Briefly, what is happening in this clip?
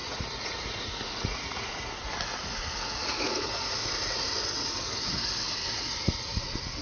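Battery-powered toy locomotive pulling a wagon along wooden track: a small electric motor whirs steadily while the wheels click and rattle over the track.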